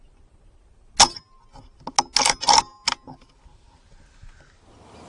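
A single sharp shot from a .22 BSA Super10 pre-charged air rifle about a second in, the loudest sound. About a second later comes a quick cluster of sharp clicks and rattles.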